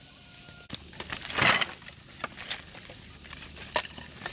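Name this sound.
knocks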